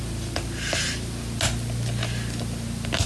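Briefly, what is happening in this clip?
Hands handling a plastic DVD case, giving scattered light clicks and taps over a faint low hum.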